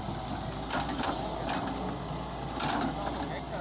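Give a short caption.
Doosan DX140W wheeled excavator's diesel engine and hydraulics running steadily while the bucket scrapes and levels soil.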